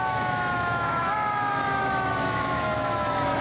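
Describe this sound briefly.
Vintage fire truck siren wailing over the rumble of passing antique fire engines.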